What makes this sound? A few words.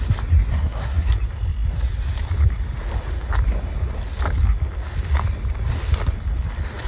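footsteps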